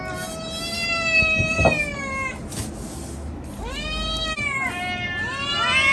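Domestic cats meowing for food: one long drawn-out meow, then several shorter meows that rise and fall in pitch.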